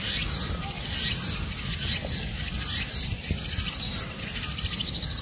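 Insects buzzing in high-pitched pulses about once a second, over a steady low rumble.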